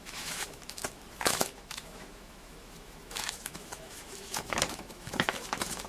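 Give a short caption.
Knife packaging being unpacked by hand: the cardboard box opened, a paper insert and bubble wrap crinkling in irregular crackles and clicks.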